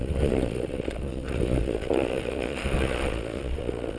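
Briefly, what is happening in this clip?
Skis hissing and scraping over packed, choppy snow through a series of turns, with wind rumbling on the camera microphone.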